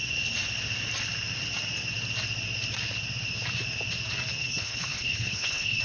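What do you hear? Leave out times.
Steady, shrill insect chorus: several high tones held without a break, with scattered faint clicks of footsteps on a dirt path.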